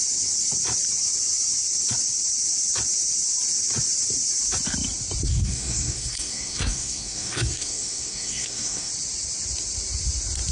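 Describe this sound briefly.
Kitchen knife chopping fresh herbs on a wooden cutting board.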